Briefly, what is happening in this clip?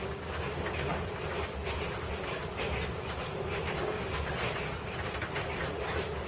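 A train running on the rails, heard from inside a sleeper compartment: a steady low rumble with the rattle and clatter of the wheels and carriage.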